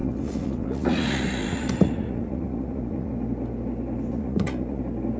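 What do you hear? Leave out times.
Table knife scraping firm butter in a plastic tub.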